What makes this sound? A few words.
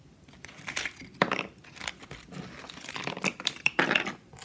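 fabric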